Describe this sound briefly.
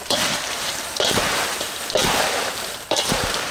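A wooden spoon and hands tossing a large steel bowl of crisp fried grasshoppers with chilies.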